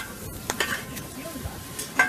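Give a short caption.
Metal spatulas scraping and clanking on a hot flat-top griddle as noodles and cabbage are chopped and tossed, over steady sizzling.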